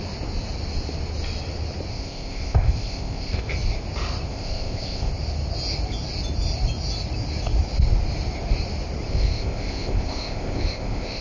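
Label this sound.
insects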